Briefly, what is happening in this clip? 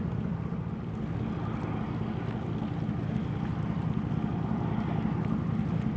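Large container ship's diesel engine droning low and steady as it passes close, with the rush of water along its hull.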